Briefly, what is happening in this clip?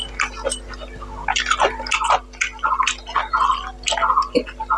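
Close-miked wet chewing and lip-smacking of a mouthful of rice and fish curry.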